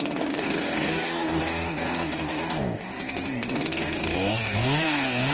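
A 70cc Perla Barb two-stroke chainsaw starts up a fraction of half a second in, just after firing on choke with its decompressor pressed. It runs fast at first, its pitch dips briefly about three seconds in, then it idles with a wavering, uneven pitch.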